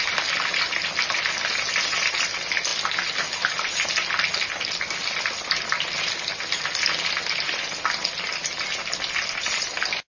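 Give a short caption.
Batter-coated green chillies deep-frying in hot oil.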